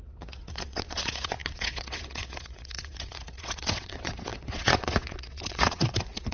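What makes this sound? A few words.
card pack wrapper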